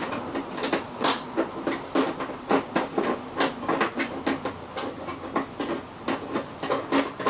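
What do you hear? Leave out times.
Irregular clicks and knocks of hands fitting the safety microswitch onto the belt-cover lid of an Optimum D17 Pro benchtop drill press.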